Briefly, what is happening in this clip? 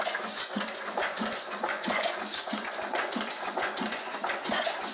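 Benz single-cylinder horizontal stationary engine running steadily, with a rapid, even knocking from its exposed crank.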